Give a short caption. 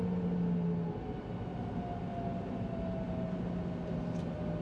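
The Hitachi GTO-thyristor VVVF inverter and traction motors of an E2 series Shinkansen whine under braking as the train slows into a station, heard inside the car over steady running noise.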